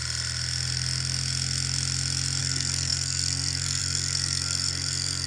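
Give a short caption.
Small hot-air Stirling engine model running at speed, its flywheel belt-driving a little generator that lights an LED.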